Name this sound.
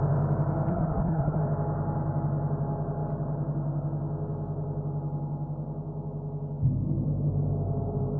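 gong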